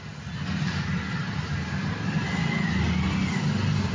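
A low engine rumble of a motor vehicle, growing louder about a second in and then holding steady.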